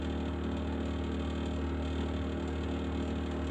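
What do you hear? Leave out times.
Steady machine hum made of several fixed tones, running at an even level.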